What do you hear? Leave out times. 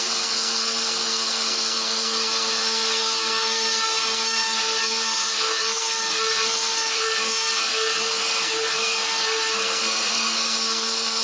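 CNC router spindle running with a steady high-pitched whine while its small end mill bores holes into an oak board, over a constant hiss of cutting.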